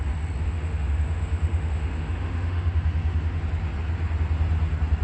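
A steady low engine rumble, like a diesel running at idle out of sight.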